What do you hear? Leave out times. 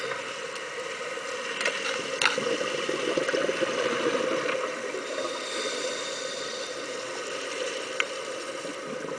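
Scuba regulator breathing heard underwater.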